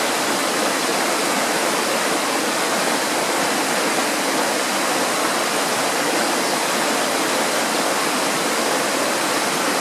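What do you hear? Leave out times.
Kirowa Woda, a Tatra mountain stream, rushing steadily: an even, unbroken hiss of flowing water.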